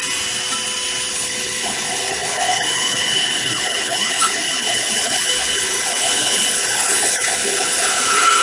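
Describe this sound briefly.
DIY 5-axis CNC router milling pink foam: a steady machine whine made of several held tones.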